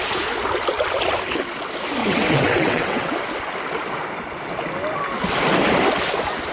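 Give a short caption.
Small sea waves washing up a shallow pebble shore and draining back.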